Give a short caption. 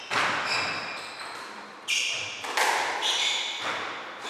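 Squash rally.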